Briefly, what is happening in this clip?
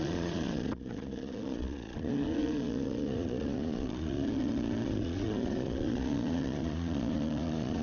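KTM 300 two-stroke dirt bike engine revving up and down on a rough trail, its pitch rising and falling with the throttle. The sound breaks off abruptly a few times and resumes.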